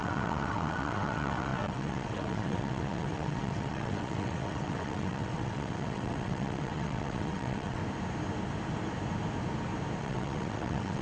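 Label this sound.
siren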